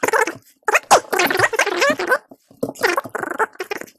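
A voice played back fast, pitched up into rapid, unintelligible chatter.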